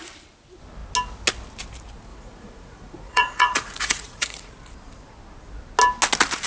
Sound effects > Natural elements and explosions
falling cone on metal
Dropped cone hitting metal barrier then landing on leaves. Location: Poland Time: November 2025 Recorder: Zoom H6 - XYH-6 Mic Capsule
cone, leaves, pine-cone, impact, metal